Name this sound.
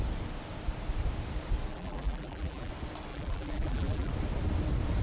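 computer mouse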